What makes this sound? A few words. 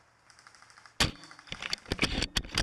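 airsoft rifle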